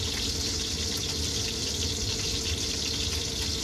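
A steady rushing hiss with a low hum and a faint steady tone beneath it, unchanging throughout, with a few faint ticks.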